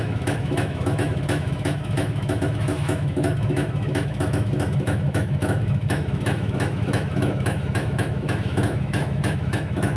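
Single-cylinder two-stroke engine of a 1962 Jawa 250 motorcycle idling steadily: a low drone with a sharp, even beat about four to five times a second.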